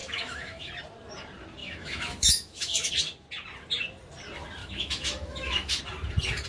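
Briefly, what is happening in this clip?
Fischer's lovebirds chattering in bursts of shrill chirps and squawks, with several sharp, piercing single cries among them.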